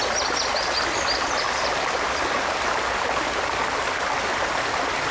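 Creek water running steadily, a constant rushing. In the first two seconds a rapid series of short high chirps, about four or five a second, sounds over it.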